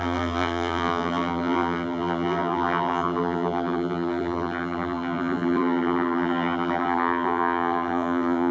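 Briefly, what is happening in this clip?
Supermarine Spitfire Mk XVI's Packard Merlin V12 engine and propeller droning steadily through an aerobatic display.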